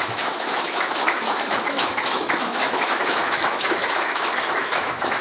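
Audience applauding steadily: a dense spatter of hand claps.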